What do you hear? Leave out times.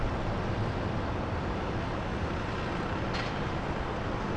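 Freight train of covered hopper cars rolling past: a steady rumble and clatter of steel wheels on the rails.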